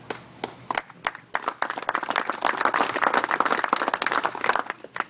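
A small group clapping: a few scattered claps at first, thickening into a dense patter of many hands, then dying away shortly before the end.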